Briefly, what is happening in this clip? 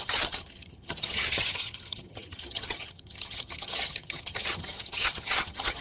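Foil trading-card pack wrappers crinkling and tearing as packs are ripped open and the cards handled, in repeated irregular bursts.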